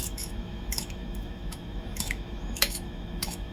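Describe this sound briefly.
A metal spoon clinking against a ceramic bowl while stirring a runny egg mixture.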